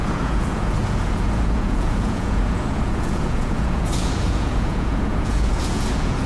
5.18 기념공원 Grotto (interior)
A man-made grotto in a half circle shape (having a long curved wall)...this room is a memorial to those killed during the May uprising against military rule in 1980...all surfaces are hard, stone or bronze...this recording spans the time 2 separate groups visited the grotto and the quiet/empty periods surrounding those...
대한민국